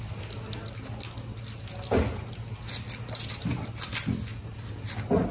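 A cat licking a lickable treat squeezed from a tube: soft wet licks and small mouth clicks, with louder smacks about one and a half seconds in and again near the end, over a steady low hum.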